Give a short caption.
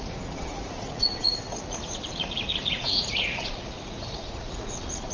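Birds chirping: a string of short, high chirps, with louder falling calls several times, over a steady low background noise.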